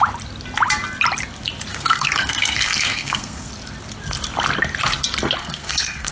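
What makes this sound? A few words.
water splashing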